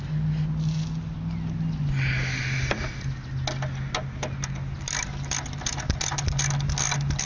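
Ratchet wrench clicking in quick runs as a bolt on the headlight ballast bracket is turned, starting about three and a half seconds in, over a steady low hum.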